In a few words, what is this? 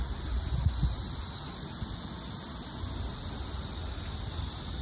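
cicada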